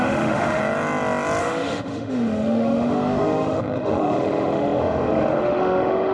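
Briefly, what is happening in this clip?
Two cars launching side by side and accelerating hard in a street drag race, engines rising in pitch through the gears.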